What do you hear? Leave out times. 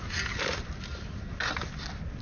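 Shovel blade digging into dry, stony soil and tipping earth into a wheelbarrow.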